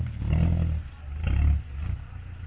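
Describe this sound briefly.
Off-road 4x4 engine revving hard in repeated surges, rising and falling over and over.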